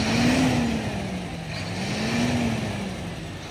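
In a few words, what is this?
truck engine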